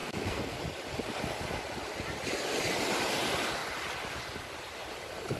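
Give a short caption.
Black Sea waves breaking and washing on the shore, with wind buffeting the microphone.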